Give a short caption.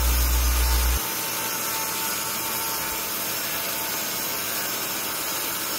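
Portable table saw running steadily while a board is ripped, heard faintly as an even, hissing noise.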